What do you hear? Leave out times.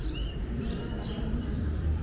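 Busy indoor amusement park din: people's voices over a steady low hum.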